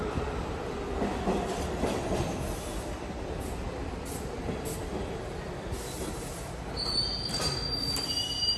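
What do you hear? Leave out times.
R68 subway cars pulling into an underground station.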